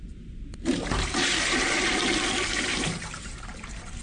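A click, then a rush of water that starts about a second in and dies away after about two seconds.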